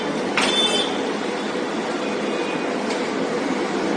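Steady rail noise of a train running into a station, with a brief high-pitched squeal a little over half a second in.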